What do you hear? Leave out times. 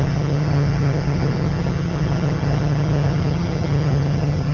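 Helicopter in flight heard from inside the cabin: the steady, loud drone of engine and rotor, a strong low hum under a hiss, with two very brief dips in level.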